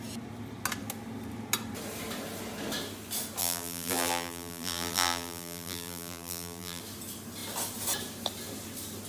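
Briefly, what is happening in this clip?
Metal ladle stirring curry in a steel cooking pot.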